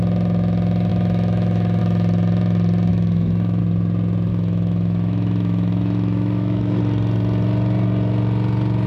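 Vehicle engine running steadily at an even pitch, with no rise or fall in revs and a slightly higher tone joining about halfway through.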